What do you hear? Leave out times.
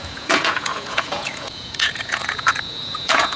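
Eggs being cracked one after another on the rim of a large steel bowl: irregular sharp cracks and taps, some clustered closely, over a steady high insect drone.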